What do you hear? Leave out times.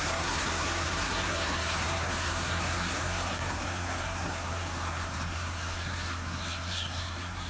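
Ford 4610 tractor's three-cylinder diesel engine running steadily under load as it pulls an 18-disc harrow through the soil.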